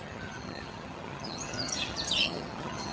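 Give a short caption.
Caged budgerigars chattering.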